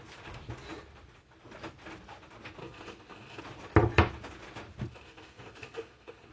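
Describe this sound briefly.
Sharp knocks and clicks of tools being handled on a wooden worktop while a dowel-hole drill bit is fitted to a cordless drill.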